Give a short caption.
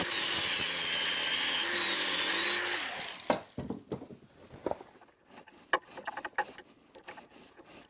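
Angle grinder grinding down the weld on a small steel adapter plate.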